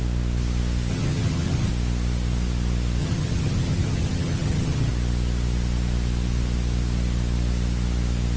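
Steady electrical hum with a layer of hiss that does not change: the background noise on the soundtrack of a silent film, with no recorded sound of its own.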